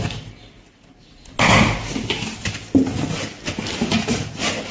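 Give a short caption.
Cardboard box being opened by hand: irregular scraping and rustling of cardboard flaps and lid.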